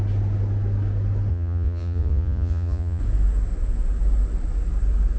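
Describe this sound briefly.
A steady low rumble with a deep hum under it and a few faint clicks.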